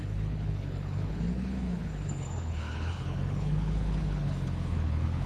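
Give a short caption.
Busy city street noise with a loud amplified low voice, likely a street performer, rising and falling in pitch and holding long notes.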